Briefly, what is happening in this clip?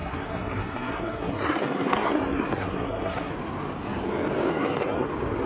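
Twin General Electric F404 turbofans of a Spanish Air Force F/A-18 Hornet running at high power as the jet climbs nose-high. The jet roar.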